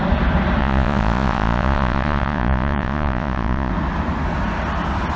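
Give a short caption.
Jet engines of a DHL twin-engine cargo jet, a steady rumble with a hiss above it, fading gradually as the plane flies away.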